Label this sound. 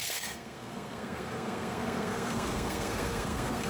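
machinery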